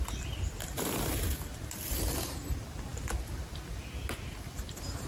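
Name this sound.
ambient noise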